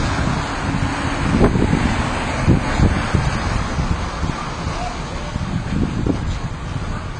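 Wind buffeting the camera's microphone, an irregular low rumble with louder gusts about one and a half and two and a half seconds in, over a steady hiss of outdoor street noise.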